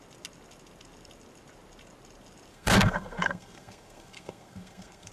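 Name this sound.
speargun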